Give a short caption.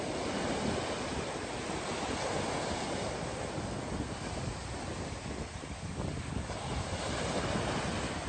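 Ocean surf breaking and foaming up the sand at the water's edge: a steady rushing wash that swells and eases as waves come in.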